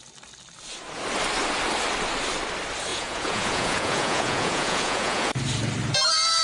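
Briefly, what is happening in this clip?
Tuna simmering in coconut milk in a pan: a steady bubbling hiss.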